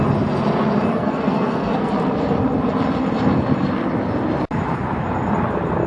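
Steady engine noise of an aircraft in flight, broken by a very short dropout about four and a half seconds in.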